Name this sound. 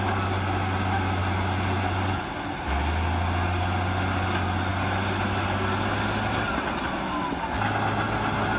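bulldozer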